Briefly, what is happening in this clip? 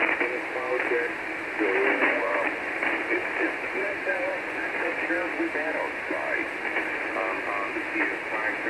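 A voice heard over single-sideband on the 40-metre amateur band through a transceiver's speaker: thin, telephone-narrow speech over a steady hiss of band noise.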